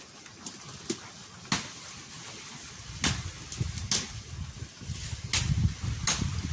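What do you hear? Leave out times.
Woody stems cracking in thick brush as it is cut or broken by hand.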